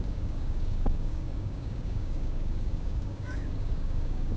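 Steady low drone of a river boat's engine, with wind rumbling on the microphone; a single short knock about a second in.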